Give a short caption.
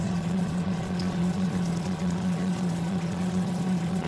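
Tomato stew simmering in the pot, a steady bubbling hiss over a constant low machine hum.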